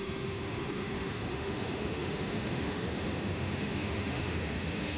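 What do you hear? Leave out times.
Freight train cars rolling past on steel rails: a steady, loud rumble of wheels and cars.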